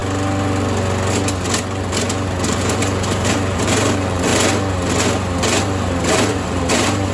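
Walk-behind lawnmower's single-cylinder OHC engine running steadily, with a regular pulsing about twice a second. It is vibrating heavily because its blade is installed upside down.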